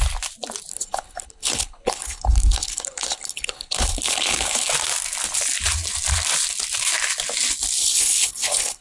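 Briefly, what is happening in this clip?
Plastic shrink wrap being torn open and peeled off an album.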